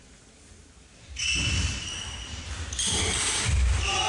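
Table tennis point being played: from about one and a half seconds in, the ball clicks off bats and table amid low thuds, growing busier, with the loudest thud just before the end.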